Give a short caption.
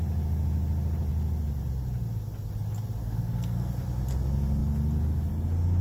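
Diesel engine of a Peterbilt 352 cabover truck, heard from inside the cab, pulling away with heavy throttle while the transmission is stuck in high range. The engine note rises and drops back several times as it works up through the gears.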